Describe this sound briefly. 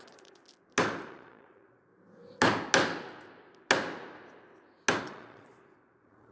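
A mallet striking the handle of a wood-carving chisel as it cuts into a wooden moulding.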